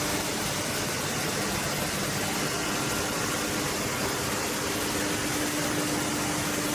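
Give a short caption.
Steady running noise of straw pellet production line machinery: a constant hum with a steady low tone under a broad, even hiss.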